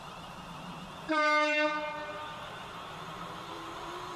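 Class 360 Desiro electric multiple unit sounding its horn once, a short single-tone blast about a second in that fades away, followed by the faint rising whine of the approaching train.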